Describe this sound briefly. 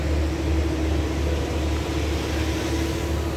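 Steady low mechanical drone with a constant hum tone over it, unchanging throughout.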